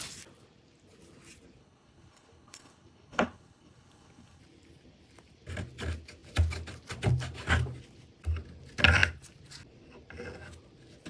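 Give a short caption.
Workshop handling noises: scattered clicks, scrapes and rustling tears.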